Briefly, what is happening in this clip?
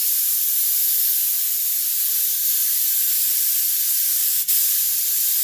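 Steady high hiss of compressed air from a gravity-feed spray gun, blown over fresh paint to evaporate the thinners.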